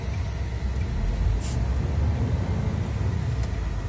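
Steady low rumble of a MAN semi-truck's engine and road noise heard from inside the cab as the tractor-trailer drives slowly through a roundabout. A brief hiss comes about one and a half seconds in.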